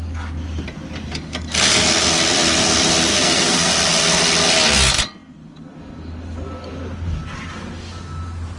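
Cordless power tool spinning a socket on a long extension to run down a bolt at the radiator support. It runs for about three and a half seconds, its motor note sagging just before it stops, with quieter handling noise before and after.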